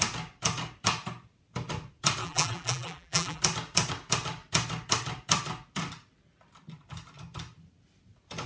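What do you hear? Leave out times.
Hermes Baby portable typewriter being typed on.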